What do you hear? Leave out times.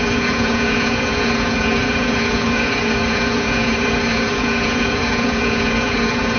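Home-movie film projector running, a steady motor whir with several constant tones that does not change.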